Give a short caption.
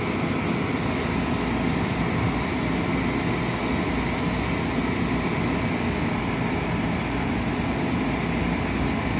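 Long Island Rail Road M7 electric commuter train rolling along the platform: a steady rumble of wheels and running gear.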